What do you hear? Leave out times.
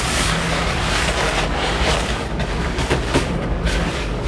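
Rolled paper posters rustling as they are unrolled and handled, the sheets curled tight from being rolled.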